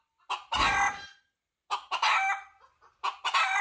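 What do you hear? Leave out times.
Red junglefowl rooster calling over and over.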